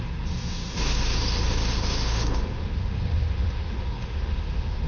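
Iwata airbrush spraying paint onto a lure. A burst of air hiss starts about half a second in, grows louder about a second in, and cuts off just before three seconds. A steady low hum runs underneath.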